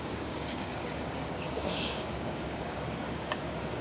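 Steady outdoor background noise with a constant thin high-pitched whine over it, and two faint ticks, one near the start and one about three and a half seconds in.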